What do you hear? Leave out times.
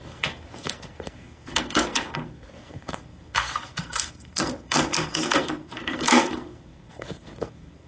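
Plastic clicks and clacks of a Pioneer CT-W302R double cassette deck's cassette door and transport buttons being worked by hand.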